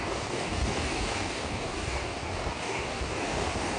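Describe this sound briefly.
Sea waves washing and breaking against the rocks of a shoreline breakwater, with wind gusting on the microphone as a fluttering rumble.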